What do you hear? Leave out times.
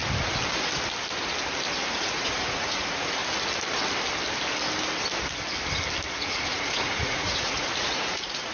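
Steady rain falling.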